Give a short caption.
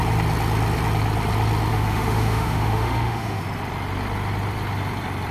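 Diesel engines of two Caterpillar wheel loaders running and working under load as they lift an old crawler tractor between them.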